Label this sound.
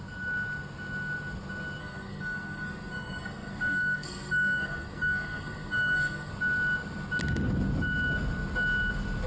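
hooklift truck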